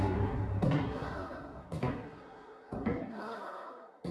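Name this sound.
impact hits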